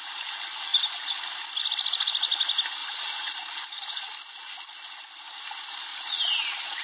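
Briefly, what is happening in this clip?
Steady rushing hiss of a small stream, with small birds chirping over it and a fast trill a few times.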